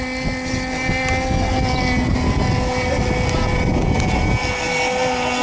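85 cc petrol engine of a 2.5 m SU-26 model aircraft running steadily at low speed, with wind buffeting the microphone.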